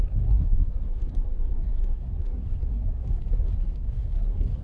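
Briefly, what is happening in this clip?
Steady low rumble of road and engine noise inside a vehicle's cabin cruising at about 80 km/h on a rain-wet highway.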